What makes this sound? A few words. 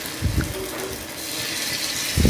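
frying batter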